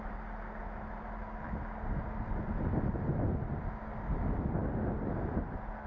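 Regional diesel railcar running into the station, its engine and wheels on the rails rumbling steadily and getting louder from about two seconds in.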